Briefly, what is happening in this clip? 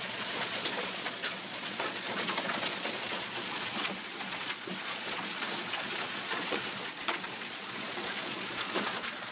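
Heavy downpour of rain mixed with hail, a steady loud hiss of falling water studded with many sharp ticks of hailstones striking hard surfaces.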